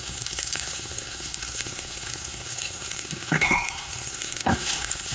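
Whole spices and slit green chilies sizzling gently in hot oil in a stainless steel pan, frying for a tadka. A short ringing tone sounds about three and a half seconds in. From about four and a half seconds in, a wooden spatula scrapes and knocks against the pan as the mix is stirred.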